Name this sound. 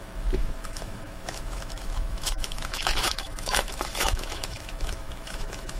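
card pack wrapper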